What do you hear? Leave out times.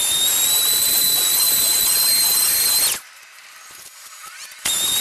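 Random orbital sander sanding an end-grain jarrah and karri cutting board.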